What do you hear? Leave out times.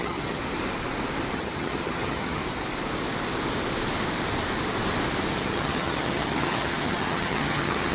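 Canal water pouring over a weir into churning white water: a loud, steady rushing.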